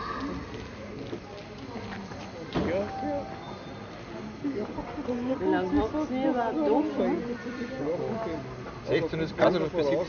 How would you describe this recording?
Eisenbahnmuseum Strasshof: Remise/Depot Railwaymuseum